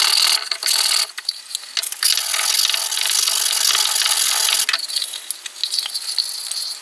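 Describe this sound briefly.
Sandpaper rubbing back and forth over a wooden box by hand, a finishing sanding with grits up to about 240, in runs of quick strokes broken by short pauses.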